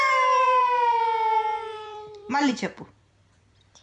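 A toddler's voice holding one long, high sung note that slides slowly down in pitch for about two and a half seconds, then a short rising-and-falling vocal sound.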